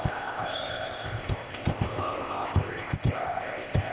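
Volleyballs thudding on a hard gym floor: about seven irregular bounces, a few of them close together near the middle and end, over the voices of players and spectators.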